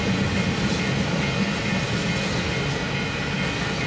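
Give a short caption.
Ethanol tank cars of a freight train rolling steadily past, a continuous rumble of steel wheels on the rails with a few faint clicks.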